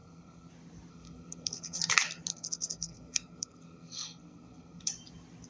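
A scratch-off lottery ticket being scratched with a coin: a quick flurry of short scrapes about one and a half seconds in, then a few single scrapes spaced out after it.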